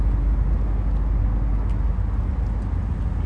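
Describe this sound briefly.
2023 Range Rover Autobiography's 4.4-litre twin-turbo V8 running steadily with a low, even rumble.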